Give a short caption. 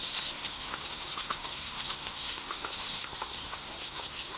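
Beef stew simmering in a Captain Stag 14 cm cast-iron cocotte, with small, soft bubbling pops scattered over a steady faint hiss.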